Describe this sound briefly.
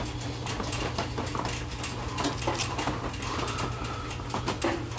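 Single-edge razor blade shaving and trimming layered cork on a saxophone palm key riser: irregular small scratchy cuts and clicks.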